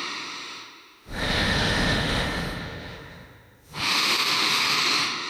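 Slow, deep breathing: three long breaths, each starting suddenly and fading away over about two seconds, the middle one deeper and fuller than the other two.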